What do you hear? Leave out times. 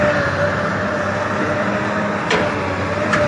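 Komatsu PC220-7 hydraulic excavator running steadily under digging load as its bucket works into a pile of rocky soil.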